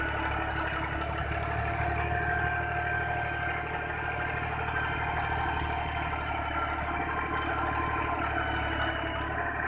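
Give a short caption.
Fiat 480 tractor's three-cylinder diesel engine running steadily under load as it pulls a tined cultivator through dry soil.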